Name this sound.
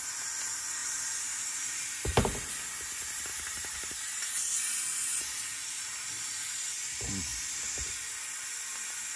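air leak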